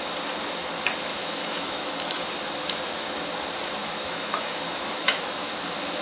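Hand screwdriver driving a wood screw into a glued mahogany chair joint whose stripped hole has been packed with a glued toothpick: a handful of faint, scattered clicks and ticks as the screw turns and bites, over a steady background hum.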